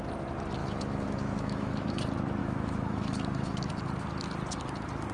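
An engine running steadily, with scattered light clicks over it.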